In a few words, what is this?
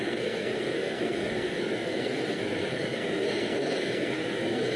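kart engine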